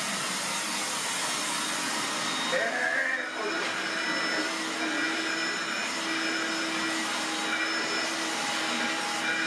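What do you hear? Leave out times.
Canister vacuum cleaner running steadily, a rush of air over a motor hum, as its hose nozzle is worked over a cat's fur. The hum's pitch wavers slightly now and then.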